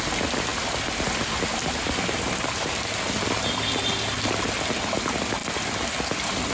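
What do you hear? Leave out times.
Heavy rain falling on pavement, with water pouring from a downspout and running across a flooded sidewalk and street, a steady hiss of rain and running water.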